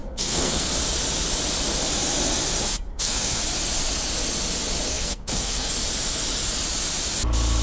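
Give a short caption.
Air spray gun hissing as it atomises finish, in long steady bursts with brief pauses where the trigger is released.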